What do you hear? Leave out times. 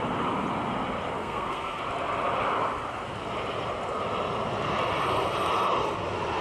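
Boeing 737-800 airliner's CFM56-7B jet engines on final approach.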